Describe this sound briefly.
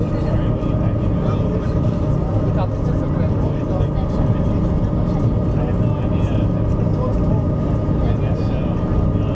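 Steady low drone of the SeaBus passenger ferry's engines under way, with a thin steady whine running through it.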